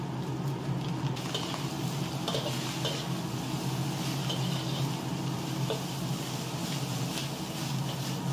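Sliced celery tipped into a hot wok with shrimp, then sizzling as a metal spatula stir-fries it, clinking and scraping against the wok. The sizzle grows louder about a second in.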